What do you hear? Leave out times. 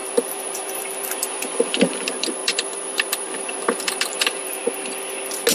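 Small Torx screwdriver taking the screws out of a laptop's aluminium bottom plate: light, irregular clicks and ticks of the driver tip and screws against the metal case.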